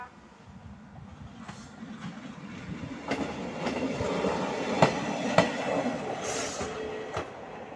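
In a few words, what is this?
train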